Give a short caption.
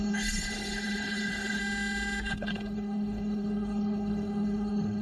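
CNC mill spindle whining as a 5 mm end mill cuts aluminium plate, with a shrill, many-toned cutting squeal.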